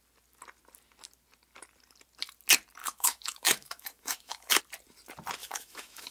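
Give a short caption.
Close-miked chewing of a lettuce wrap with grilled eel, with many irregular, crisp crunches of the fresh lettuce leaves.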